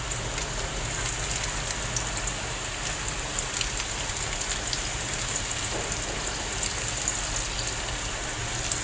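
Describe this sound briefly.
Flour-coated chicken pieces deep-frying in hot oil in a pan: a steady crackling sizzle with small pops, getting gradually a little louder.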